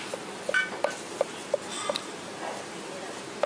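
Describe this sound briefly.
Steel cleaver chopping food against a metal pan.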